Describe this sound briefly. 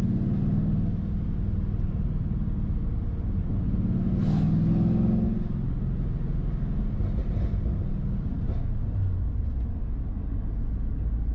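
Pontiac GTO V8 engine running with a steady low rumble.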